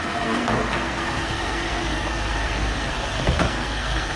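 Steady low mechanical hum of room noise, with a few faint knocks as a toddler climbs onto a plastic high chair.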